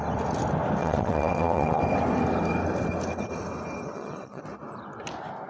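Wind rushing over the microphone and tyre noise from a bike riding along a paved street, with a thin high whine running through the middle. The rush dies down after about four seconds as the bike slows, and a few sharp handling knocks follow near the end as a hand grabs the phone.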